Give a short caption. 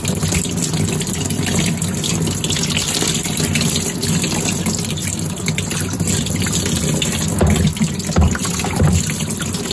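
Tap water running into a utility sink and splashing over a dirty shop vac part as it is rinsed by hand.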